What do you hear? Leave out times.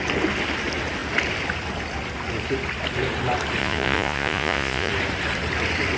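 Small waves lapping and splashing against shoreline rocks, with a low steady rumble underneath.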